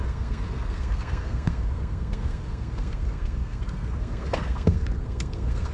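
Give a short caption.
Steady low wind rumble on the microphone, with a few faint clicks from handling the fishing line and swivel.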